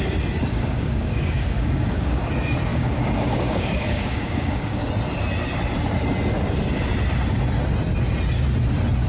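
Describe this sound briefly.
Double-stack intermodal cars of a long Norfolk Southern freight train rolling past: a steady rumble and rattle of steel wheels on the rails.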